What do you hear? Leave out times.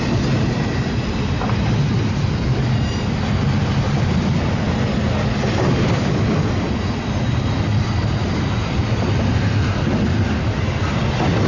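Freight train cars rolling past.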